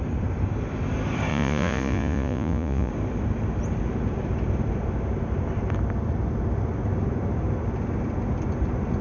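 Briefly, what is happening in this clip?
Steady low rumble of road-vehicle noise.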